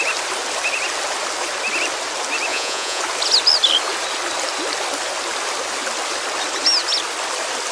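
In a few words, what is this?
stream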